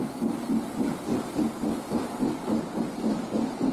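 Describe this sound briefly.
Southern Railway S15 class steam locomotive No 847 working a passenger train past.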